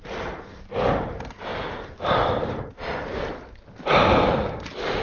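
A man breathing hard, with heavy, gasping breaths about one a second, out of breath from exertion.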